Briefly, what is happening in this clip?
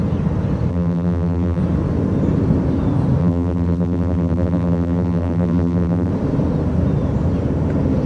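Diesel-hauled passenger train running steadily across the water, its locomotives heard as a distant, even rumble with a faint hum.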